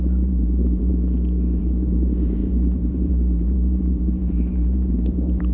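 Steady mains hum with hiss on an old telephone-line tape recording, running unchanged through the pause in the conversation.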